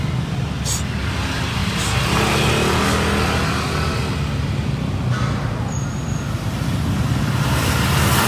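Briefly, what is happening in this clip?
Road traffic rumbling.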